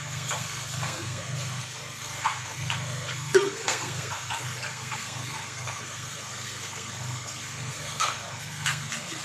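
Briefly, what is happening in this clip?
Spoons clinking now and then against steel plates and bowls as two people eat.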